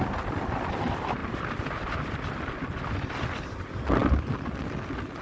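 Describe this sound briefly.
Steady wind rushing over the microphone aboard an 18 ft panga under way on open water.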